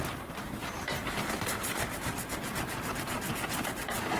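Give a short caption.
Kitchen paper towel rubbing against a small copper-plated PLA figure held in the fingers, buffing the fresh copper. It goes as a steady rustle dotted with small crackles.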